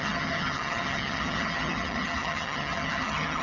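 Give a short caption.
Industrial pass-through conveyor washing and drying machine running: a steady hiss with a constant hum beneath it.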